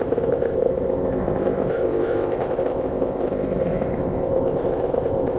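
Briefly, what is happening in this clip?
Motorcycle engine running at road speed.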